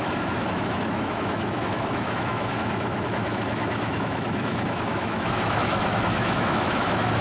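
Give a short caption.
Lippel RAPTOR 900 mobile wood chipper running steadily under load: its 318 hp diesel engine drones while the cutting system grinds recycled wood and pallets into chips.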